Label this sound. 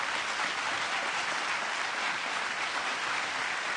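crowd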